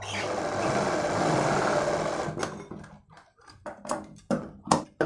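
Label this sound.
sewing machine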